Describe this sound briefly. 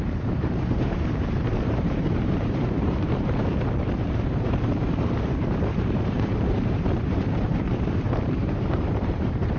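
Steady wind rushing over the microphone of a moving vehicle, blended with low road rumble.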